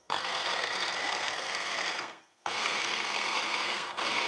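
Electric mini chopper's motor running as its blade chops chilies, garlic, ginger and coriander root in the bowl. It runs for about two seconds, stops briefly, then starts again and keeps running.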